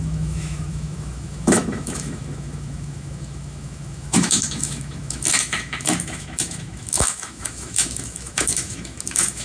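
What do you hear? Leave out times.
Thick, glossy slime being kneaded, stretched and poked by hand, making clusters of sticky clicks and pops as trapped air is squeezed out.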